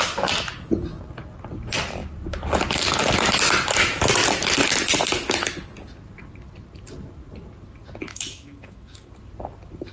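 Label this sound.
candy wrapper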